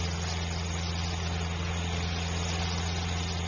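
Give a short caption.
Vermeer stump grinder's engine running steadily as its cutter wheel grinds down a tree stump.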